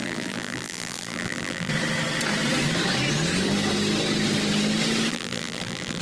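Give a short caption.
Off-road 4x4 engine revving in rising surges, heard from inside a vehicle cab.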